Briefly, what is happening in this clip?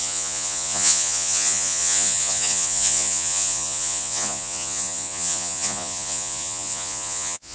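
Shrimp, broccoli and carrots sizzling steadily in a hot wok.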